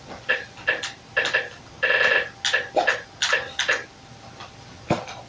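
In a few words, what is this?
clicks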